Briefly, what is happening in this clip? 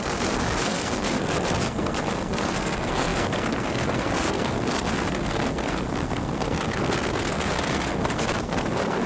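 Strong gale buffeting the microphone with a loud, steady rush and rumble, over rough sea surf breaking and spraying against a seawall.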